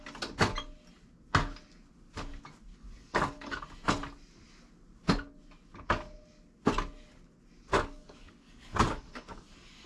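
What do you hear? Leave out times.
Forearms and hands striking the wooden arms of a four-armed Wing Chun wooden dummy.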